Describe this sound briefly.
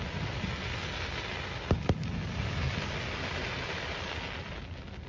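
Aerial fireworks shells bursting overhead: about nine sharp bangs at uneven intervals, some in quick pairs. A steady hiss runs between them.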